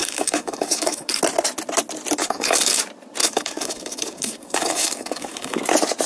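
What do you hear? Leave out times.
Bursts of rough, rumbling noise from a toy RC monster truck running over concrete pavers.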